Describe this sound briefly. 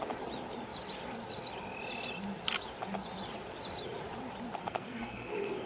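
Male lion feeding on a buffalo carcass, tearing at the meat.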